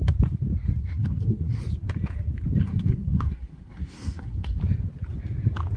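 Footsteps on a muddy, leaf-littered trail, with short crunches and clicks at an irregular pace over a low, uneven rumble on the microphone.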